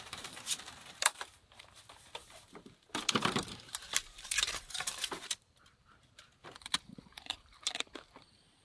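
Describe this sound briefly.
Rustling and crackling of leaves and bamboo in short separate bursts with scattered clicks.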